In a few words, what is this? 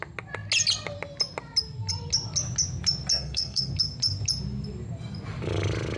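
lovebird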